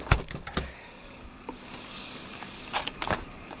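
Clicks and rattles of a multimeter and its test leads being handled, in a cluster near the start and another about three seconds in. Under them is the steady hum of the UPS cooling fan, which runs while the unit is on battery power.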